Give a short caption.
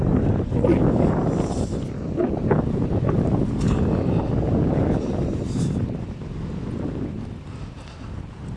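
Wind buffeting the microphone outdoors.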